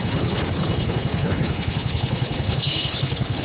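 A motor vehicle's engine running close by with a fast, even low throb, amid road traffic. A short high-pitched tone sounds about two and a half seconds in.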